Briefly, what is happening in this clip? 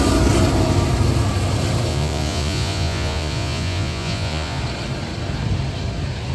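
CSX freight train's diesel locomotives passing close.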